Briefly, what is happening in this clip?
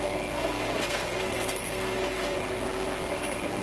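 Diesel railcar running, heard from the driver's cab: a steady engine and transmission hum over the rail noise.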